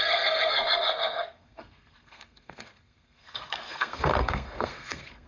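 Recorded horse whinny played from a toy animal-sound button pad, lasting about a second and a half. About three and a half seconds in, the large paper page of a picture book is turned with a rustle.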